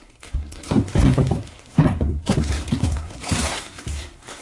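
Heavy metal parts of an MGB front stub axle assembly being handled and set down on a wooden workbench: a run of dull thunks and knocks, the heaviest about one and two seconds in, with a brief crinkle of a plastic parts bag.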